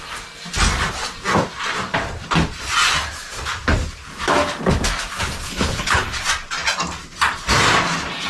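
Sheets of metal roofing being lifted and held overhead against the loft: irregular knocks, bumps and rattles as the panels flex and bump against the wooden framing.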